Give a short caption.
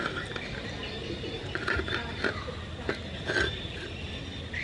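A few short, high chirps and squeaks over a steady low hum.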